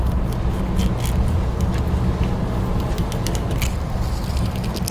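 Flexible fillet knife slicing down a kingfish along the backbone, the blade crackling with scattered small ticks as it cuts through the small bones, over a low steady rumble.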